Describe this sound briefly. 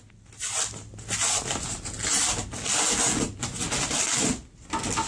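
Plastic shipping mailer bag crinkling and rustling in a run of irregular bursts as it is handled and pressed to get it open.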